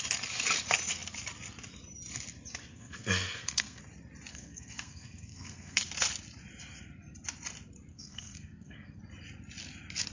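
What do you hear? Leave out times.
Dry fallen leaves crackling and rustling in short bursts of clicks as a hand pushes them aside on soil.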